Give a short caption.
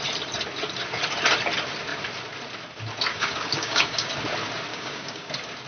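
Typing on a computer keyboard with mouse clicks: irregular sharp taps, some in quick runs, over a faint steady hiss.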